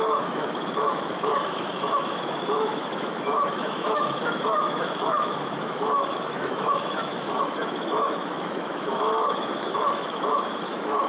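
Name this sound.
goose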